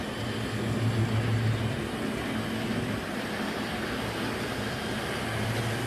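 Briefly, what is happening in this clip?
Hornby 00-gauge model trains running on the track, among them the Smokey Joe locomotive hauling the 75T breakdown crane: a steady rushing rumble of small electric motors and wheels on rail, with a faint varying hum underneath.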